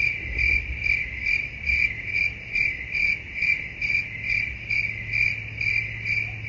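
An insect chirping in an even rhythm, a little over two chirps a second, with a faint low hum underneath.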